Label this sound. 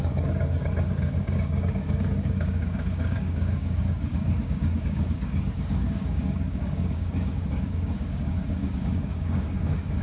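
car engine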